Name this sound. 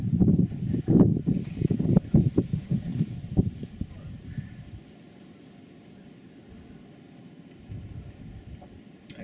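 wind noise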